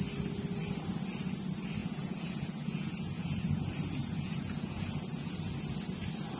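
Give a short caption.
Steady, high-pitched chorus of insects.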